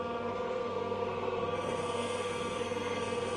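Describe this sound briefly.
Diacro 17-ton dual-pump hydraulic press brake running, its electric motor and hydraulic pump giving a steady hum. Occasional sharp metal clicks and knocks come as the steel strip is set against the dies.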